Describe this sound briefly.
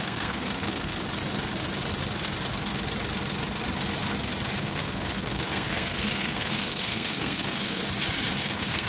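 High-pressure water jet spraying against LED display strips.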